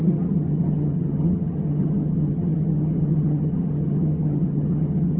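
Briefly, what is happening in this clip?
Driver's-cab running noise of a Škoda RegioPanter electric multiple unit under way.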